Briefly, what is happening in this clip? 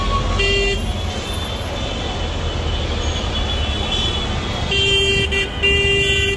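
Busy street traffic running steadily, with vehicle horns honking.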